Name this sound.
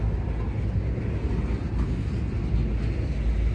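freight train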